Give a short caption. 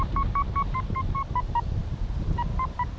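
Paragliding variometer beeping in runs of short tones whose pitch rises and falls in arcs, the sound it makes when the glider is climbing in lift. Underneath is a constant rumble of wind buffeting the microphone.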